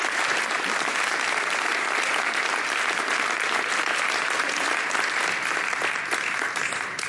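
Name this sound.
applause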